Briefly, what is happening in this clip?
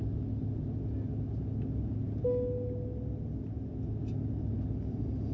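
Steady cabin noise of a Bombardier CRJ900 airliner in flight: a low rumble with a constant hum from its rear-mounted General Electric CF34 turbofans.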